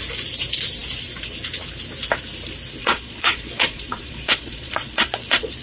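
Chopped onion pushed off a plate with a wooden spatula into hot oil in a frying pan: a burst of sizzling as it lands, fading over a second or so, then scattered sharp taps and scrapes of the spatula against the plate and pan.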